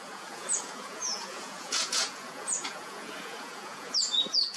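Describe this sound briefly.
Small songbird giving short, sharp, downward-slurred chirps, a dozen or so in loose groups.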